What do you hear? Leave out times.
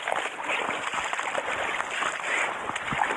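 Shallow stream water running, with splashing and sloshing as a hand net is moved through the water and lifted out, plus scattered small knocks.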